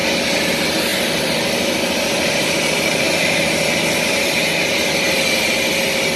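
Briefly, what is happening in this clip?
Farm tractor engines running steadily at low speed while a tractor moves slowly along pavement.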